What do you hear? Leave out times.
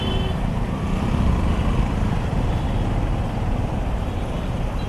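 Motorcycle riding slowly in city traffic: a steady low rumble of its engine and the road, with the surrounding traffic noise of other motorcycles and auto-rickshaws.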